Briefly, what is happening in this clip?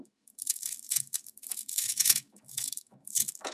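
Small gold magnetic balls clicking and clattering against one another as they are handled, laid out as a flat sheet and snapped together in layers. Mostly sharp single clicks.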